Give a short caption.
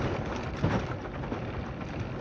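Vehicle driving on a rough dirt road, heard from inside: a steady engine hum under constant rattling, with frequent knocks and jolts from the bumpy track and gravel under the tyres.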